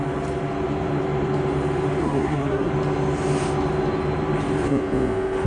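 Electric lift motor of a powered CT scanner patient table running with a steady hum as the table is raised, winding down and stopping just before five seconds in. A short knock follows soon after.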